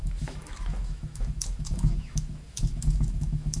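Computer keyboard typing: irregular keystrokes as a word is deleted in a text editor, over a low steady hum.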